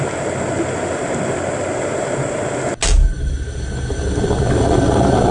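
Aluminium stovetop moka pot brewing espresso: coffee gurgling and bubbling up through the central spout. About two and a half seconds in there is one sudden sharp clack, the loudest sound, after which the gurgling hiss builds again.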